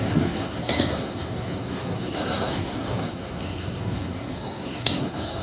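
Eating rice and curry by hand from a steel plate: fingers mixing and squishing rice, a few sharp clicks against the plate, and chewing. A bird calls briefly a couple of times.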